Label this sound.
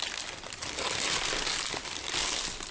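paper wrapper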